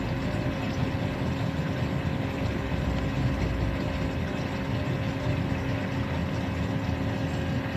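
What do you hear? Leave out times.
Jebao RW4 wave pump running submerged in an aquarium: a steady low hum with a few faint constant tones on top.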